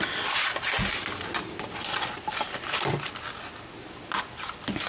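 Hot Wheels blister-card packaging, cardboard and plastic, being handled and pulled open by hand: scattered crinkles and sharp clicks, the loudest about three seconds in.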